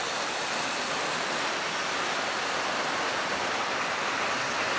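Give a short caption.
Model trains running on three-rail track.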